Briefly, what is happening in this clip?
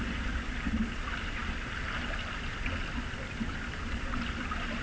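Water rushing and splashing along the hull of a Hanse 355 sailing yacht under sail, with wind rumbling on the microphone.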